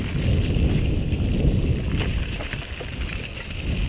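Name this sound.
wind noise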